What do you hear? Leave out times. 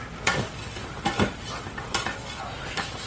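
Wooden bo staff spun in the hands: about six short swishes and taps at uneven intervals as it whips round and passes from hand to hand.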